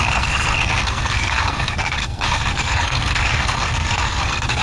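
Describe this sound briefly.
Hand coffee grinder being cranked, its burrs crunching and scraping through coffee beans.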